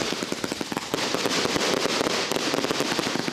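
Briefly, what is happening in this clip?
A 288-shot consumer firework cake (a "show in a box") going off.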